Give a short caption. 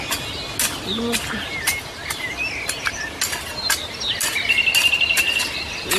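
Birds chirping.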